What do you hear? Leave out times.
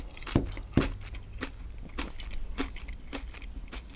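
Close-miked chewing of crunchy raw celery: a steady run of wet crunches and mouth sounds, with a few louder crunches.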